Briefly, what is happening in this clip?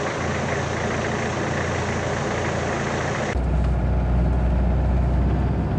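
Off-road 4x4 vehicles' engines running over rough ground, in edited clips.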